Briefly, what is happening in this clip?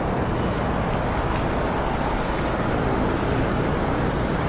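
Wind buffeting the microphone of a camera on a fast-moving bicycle: a loud, steady, low rush with no letup, with road traffic faintly beneath it.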